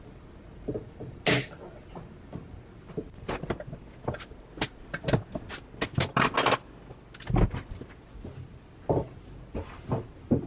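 Hand scissors snipping at the speaker panel's edge: a string of sharp snips and clicks, one loud snip about one and a half seconds in, a quick run of them a few seconds later, then a few spaced ones.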